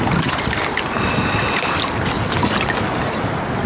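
Wind on the microphone and water lapping around a small fishing boat, with a few brief splashes and clicks as a hooked smallmouth bass thrashes at the surface.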